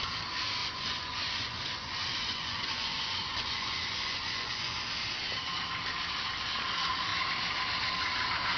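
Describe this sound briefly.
Roller coaster ride noise: a steady rushing, rubbing sound of the car running along its track.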